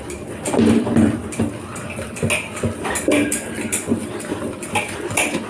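Whisk beating thick chilled cream in a stainless steel bowl, its wires scraping and knocking irregularly against the metal sides as the cream churns into butter.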